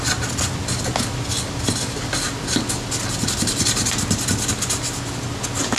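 Fingertips rubbing and picking old adhesive residue off the bare metal body of a Kodak Retina IIIS camera: soft, irregular scratching with many small ticks.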